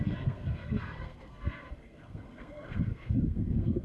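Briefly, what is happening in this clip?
Radio-controlled T-45 model jet making two passes. Each pass is a loud jet whine that falls in pitch as the plane goes by.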